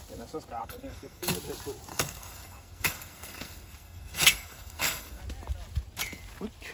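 Knife chopping through cassava stems: several sharp, irregular cuts, the loudest about halfway through.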